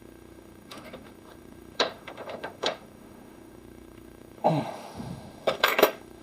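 Irregular metallic clicks and clacks as a South Bend lathe's headstock chuck is turned by hand, driving a tap into an aluminum pulley. The clicks come in four short bursts, the last the loudest. The burst about four and a half seconds in includes a short squeak that falls in pitch, over a faint steady hum.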